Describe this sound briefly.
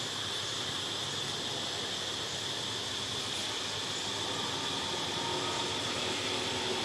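Steady high-pitched drone of insects in tropical forest, an even, unbroken chorus.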